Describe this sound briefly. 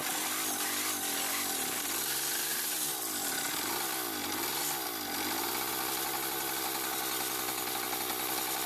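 Freshly rebuilt D8 50 cc two-stroke moped engine being started on a test stand for its first run: a few sharp pops.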